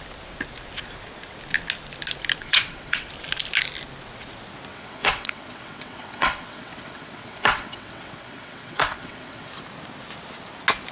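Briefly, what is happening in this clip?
Hand axe striking a short log held upright, splitting it.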